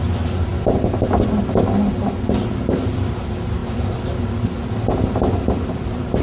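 Marker pen writing on a whiteboard: faint taps and short strokes in two spells, one starting about half a second in and another about four and a half seconds in.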